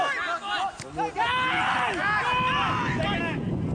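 Voices shouting on and around a football pitch during play, calls rising and falling. There is a short sharp knock about a second in, and wind rumbles on the microphone near the end.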